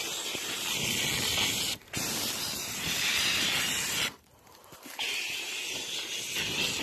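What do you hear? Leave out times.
Small handheld fire extinguisher discharging onto smouldering embers.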